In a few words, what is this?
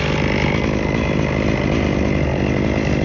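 chainsaw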